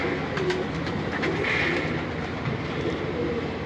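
Domestic pigeons cooing softly in the background.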